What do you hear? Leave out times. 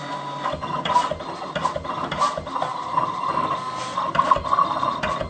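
Siser Juliet cutting plotter running a print-and-cut job: its motors whine as the cutting head travels across the printed transfer sheet and the rollers feed it, with frequent light clicks.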